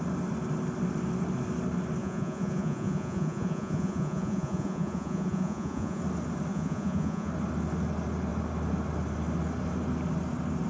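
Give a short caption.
Tata Hitachi crawler excavator's diesel engine running steadily under working load, a loud, even low drone, while the boom and bucket work.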